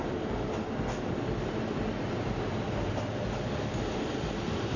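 JR Central KiHa 85 series diesel express train running into a station platform: a steady rumble of diesel engines and wheels on the rails.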